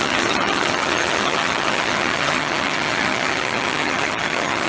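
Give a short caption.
O gauge model trains running on the layout's track.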